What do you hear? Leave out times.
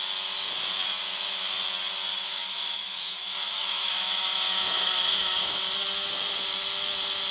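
A short beep.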